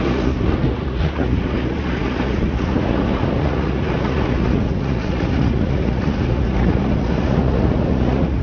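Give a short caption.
Wind buffeting the microphone over the steady hiss of sliding down a snow run.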